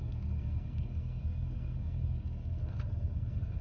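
2009 Chevrolet Corvette's 6.2-litre V8 idling steadily, heard from inside the cabin as a low rumble.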